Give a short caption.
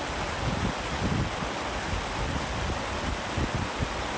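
Heavy rain falling steadily as a dense hiss.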